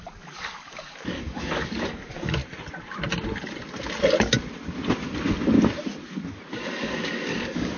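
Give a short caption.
Wind on the microphone and sea sounds aboard a sailboat in light wind.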